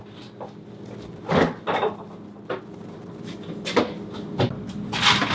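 Rummaging through an open refrigerator: several light knocks and clatters of containers being moved, then a short rustle near the end.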